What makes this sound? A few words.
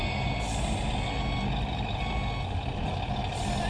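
RC truck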